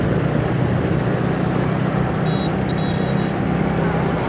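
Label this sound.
motorbike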